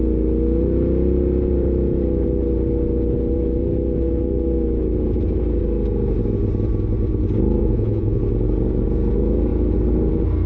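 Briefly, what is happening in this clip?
Side-by-side UTV engine running and revving up and down as the machine is driven along.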